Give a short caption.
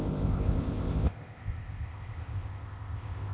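Loud, steady road noise and engine hum inside a moving car.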